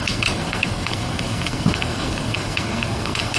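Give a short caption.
Two 5 mm Allen wrenches working a rear wheel axle bolt loose.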